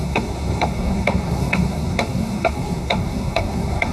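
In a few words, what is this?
solar dancing toy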